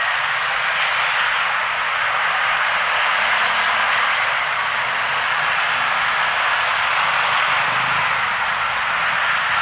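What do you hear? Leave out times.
Steady road traffic noise from dense, slow-moving rush-hour traffic, mostly motorcycles with cars and buses among them.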